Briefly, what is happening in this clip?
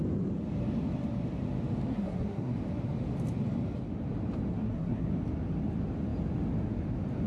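Steady low roar of jet engines and rushing air heard inside an airliner cabin.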